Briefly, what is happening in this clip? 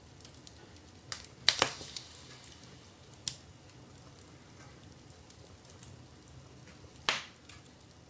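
Wood fire crackling in a fireplace.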